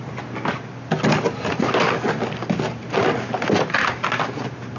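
Blister-packed toy cars on cardboard backing cards being handled and pulled out of a cardboard shipping case. Irregular rustles and light clacks of card and plastic start about a second in.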